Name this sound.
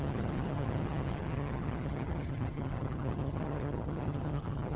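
wind noise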